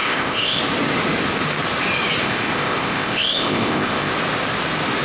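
Steady high insect chorus, with a bird's short rising call repeating about every second and a half.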